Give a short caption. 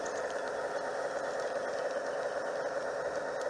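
Garden-scale model train running, heard from a camera riding on the train: a steady rattle and hum of wheels on rail joints and the running gear.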